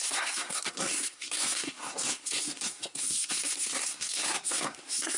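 Corrugated cardboard shipping box being torn open along its tear strip: a continuous run of irregular ripping and crackling.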